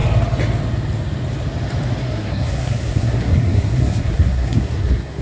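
Steady low rumble of motor-vehicle noise on a street, easing a little near the end.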